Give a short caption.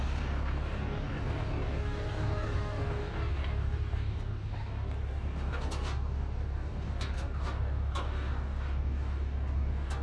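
Kubota tractor's diesel engine running steadily at a constant speed.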